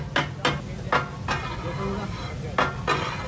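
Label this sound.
spatula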